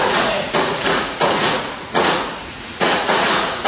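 Hammer blows struck in a steady rhythm, about three every two seconds, each ringing out briefly before the next.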